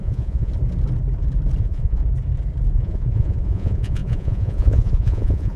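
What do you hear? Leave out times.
Tata Tiago hatchback driving slowly over a rough, unpaved dirt track, heard from inside the cabin: a steady low rumble of engine and tyres on the loose surface, with a few short, sharp knocks.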